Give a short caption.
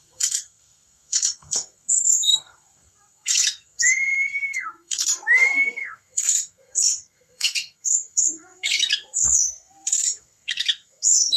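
Brown-chested jungle flycatcher calling: an irregular run of short, sharp chips and twitters.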